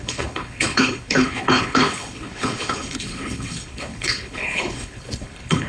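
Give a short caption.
Eating at a table: chopsticks and spoons clicking and scraping against ceramic bowls and a frying pan, with chewing and mouth sounds, in scattered bursts of small clicks.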